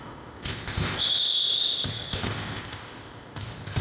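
Referee's whistle blown once, a steady high tone lasting about a second, signalling the server to serve. A volleyball is bounced on the hardwood gym floor a few times before the serve.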